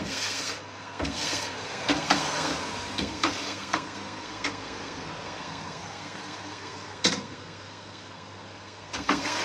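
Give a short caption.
Metal spatula scraping and knocking on a steel tray of roasting potatoes and vegetables under a rotisserie chicken oven, in irregular sharp strokes over a steady mechanical hum.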